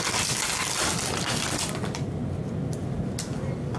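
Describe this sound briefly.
Foil trading-card pack being torn open.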